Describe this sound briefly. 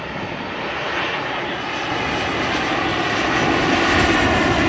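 Jet airliners on low final approach: a Boeing 777's engines with a whine that falls in pitch as it passes.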